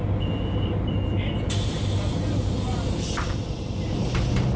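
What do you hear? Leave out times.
Inside the cabin of a Solaris Urbino 12 III city bus: its DAF PR183 diesel engine runs steadily through a ZF six-speed automatic gearbox, which the uploader describes as wrecked.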